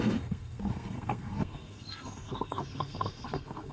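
Pencil scratching on plywood as lines are drawn along a steel rule: a few rasping strokes, then lighter quick ticks and scratches from about halfway through.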